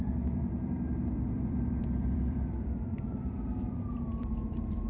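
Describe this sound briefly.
A moving passenger train heard from inside.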